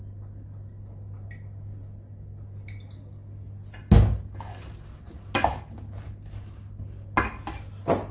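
Metal spoon clanking against a stainless steel mixing bowl as chopped vegetables are stirred with oil. There are several sharp clanks from about halfway through, over a steady low hum.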